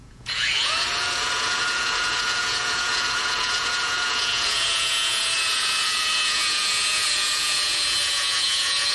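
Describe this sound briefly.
Ridgid angle grinder with a cutting disc starting up and cutting through a wire-reinforced hydraulic hose held in a vise to get a clean square end.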